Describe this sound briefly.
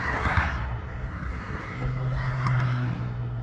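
Road traffic on the bridge lanes beside the walkway.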